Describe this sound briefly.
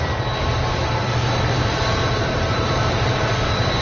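Two EMD SD40-2 diesel locomotives, each with a 16-cylinder two-stroke engine, running light past the microphone with a loud, steady low engine drone and a few high steady tones.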